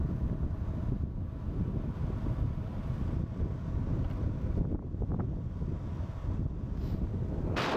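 Wind buffeting the microphone during a fast downhill ride: a loud, steady low rumble, with a short hiss about seven and a half seconds in.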